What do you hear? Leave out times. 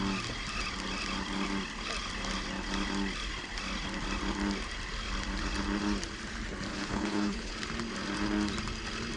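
Spinning reel being cranked to retrieve a lure.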